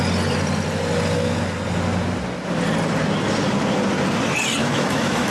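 Ferrari Monza SP1's 6.5-litre V12 idling with a steady low drone that cuts out about halfway through, over street traffic noise. A brief high-pitched sound comes near the end.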